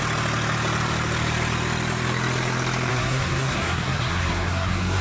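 Massey Ferguson 8055 tractor's diesel engine running steadily under load, pulling heavily loaded brick trailers close by.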